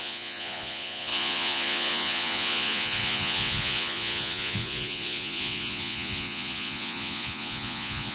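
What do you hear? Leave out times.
Pressure washer running: a steady motor hum under the loud hiss of the water jet.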